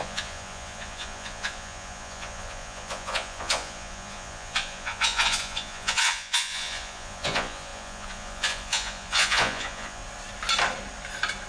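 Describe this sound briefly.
Irregular metal clicks and clinks of hand tools and bolts as the crank trigger wheel and pulley are fastened to a big-block engine's crankshaft balancer, with short runs of rapid ticking.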